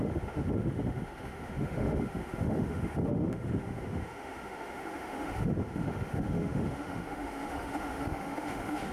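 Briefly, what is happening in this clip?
A 1971 Sachs Görike moped converted to a 1 kW electric motor, riding along with a steady high whine from its electric drive.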